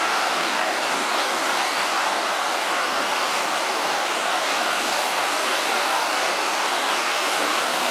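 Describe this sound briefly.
Ogawa Falls, a waterfall falling in thin streams down a cliff into a plunge pool: a steady, even rush of falling and splashing water.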